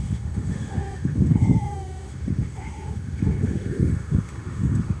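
Wind buffeting the microphone: a gusty low rumble that rises and falls. A few faint short pitched sounds sit over it.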